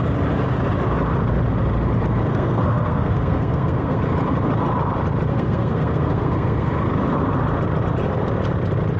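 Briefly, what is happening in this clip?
Motorcycle under way with a steady rushing noise.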